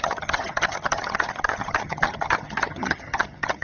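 A group of people applauding by hand: a quick, irregular patter of many claps that thins out near the end.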